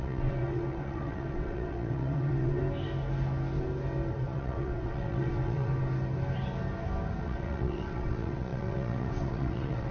Pfungststrasse, Frankfurt, Germany - Sunday morning bells
distant bells and birds.